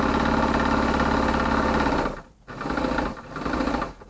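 Electric sewing machine running at a steady speed, stitching a seam through quilted fabric. It stops about two seconds in, then runs again in two short spurts.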